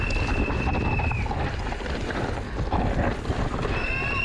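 Steady low rumble with wind buffeting the microphone, typical of a downhill mountain-bike run filmed on the move. A long, steady, high whistle-like tone sounds at the start and again near the end.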